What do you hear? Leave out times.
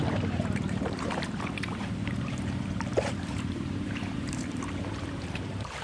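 Kayak moving down a shallow river: water running and splashing around the hull and over a rocky riffle, with wind on the microphone.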